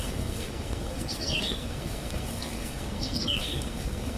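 A bird chirping faintly: a short call of two or three quick high notes, repeated four times about every one and a half to two seconds, over faint steady room noise.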